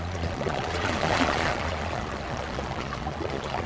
Small port, Sound tide
Zoom H2n MS +XY
Taitung County, Lanyu Township, 28 October 2014